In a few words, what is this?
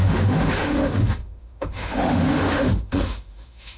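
hand plane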